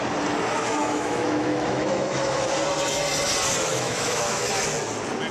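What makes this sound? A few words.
race car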